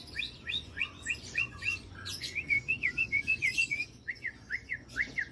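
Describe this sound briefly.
Caged songbird singing non-stop.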